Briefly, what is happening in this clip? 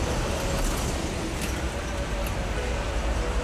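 Heavy highway traffic: trucks and buses passing close by, with a steady low rumble of diesel engines and tyre noise.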